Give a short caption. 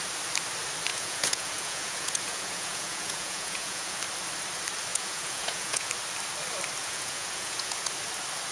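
Heavy rain pouring down in a steady hiss, with scattered sharp ticks here and there.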